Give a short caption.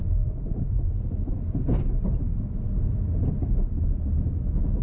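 Car driving along a city street, heard from inside the cabin: a steady low rumble of engine and road noise.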